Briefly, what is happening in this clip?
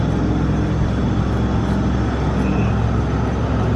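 Steady low mechanical hum.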